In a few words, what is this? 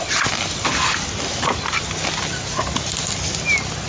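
buffalo calf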